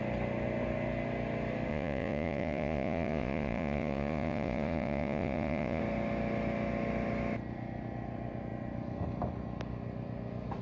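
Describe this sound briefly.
A motor or engine running steadily, with a pulsing drone.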